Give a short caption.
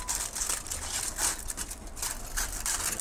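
Aluminium foil crinkling and rustling as it is handled and trimmed with scissors, a dense string of small crisp clicks.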